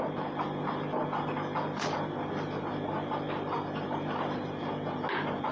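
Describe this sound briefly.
Water being poured into a washing machine, about one and a half litres added to the wash water, as a steady pouring rush over a low steady hum.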